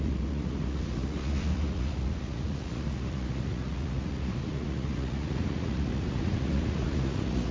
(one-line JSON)
{"title": "八仙洞遊客中心, Changbin Township - sound of the waves", "date": "2014-10-09 10:05:00", "description": "sound of the waves, Wind and waves are great\nZoom H2n MS+XY", "latitude": "23.39", "longitude": "121.48", "altitude": "6", "timezone": "Asia/Taipei"}